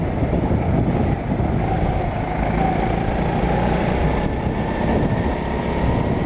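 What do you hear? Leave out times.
Single-cylinder four-stroke 9 hp engine of a rental go-kart running hard, heard from on board.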